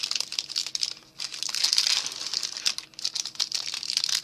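The plastic wrapper of an Atkins triple chocolate bar crinkling and rustling as it is torn open by hand, in runs of crackling with two brief lulls, about a second in and near three seconds.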